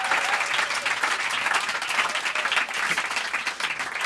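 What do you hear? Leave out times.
Small audience applauding.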